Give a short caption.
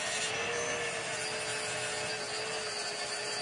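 Electric angle grinder running under load, its disc grinding down a weld bead on a metal bracket: a steady motor whine over the hiss of grinding.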